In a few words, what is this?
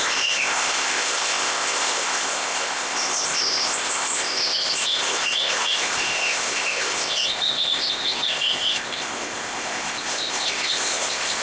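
bird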